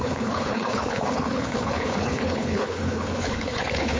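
Honeybees buzzing over the open top bars of a hive: the steady hum of many bees, with a few light clicks and rustles.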